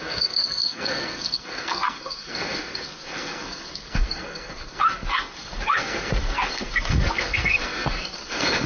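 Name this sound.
dog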